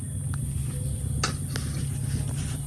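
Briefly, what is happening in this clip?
Scattered clicks and knocks of metal pots and utensils being handled.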